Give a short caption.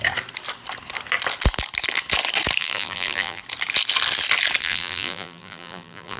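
Thin plastic shrink-wrap crinkling and tearing as it is peeled off a Mini Brands capsule ball, with a few sharp clicks of fingers on the hard plastic shell.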